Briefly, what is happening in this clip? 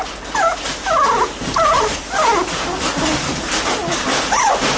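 Three-week-old miniature schnauzer puppies whimpering.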